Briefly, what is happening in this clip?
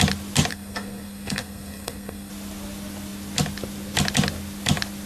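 Arrow keys of an Amstrad NC100 Notepad computer's keyboard clicking under single presses. A quick run of about six presses comes first.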